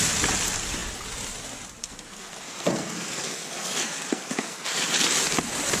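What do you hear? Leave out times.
Plastic film and bags crinkling and rustling as gloved hands rummage through rubbish in a dumpster, with small knocks of cardboard and plastic pieces here and there.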